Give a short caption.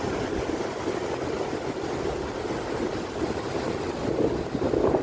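Fast floodwater rushing and churning through the dam in a steady, even rush of whitewater; the current is strong from rain.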